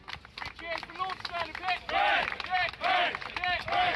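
A group of rugby players clapping and shouting together in rhythm: a string of short, evenly spaced calls with two loud, longer shouts in the middle, as in an end-of-match team cheer.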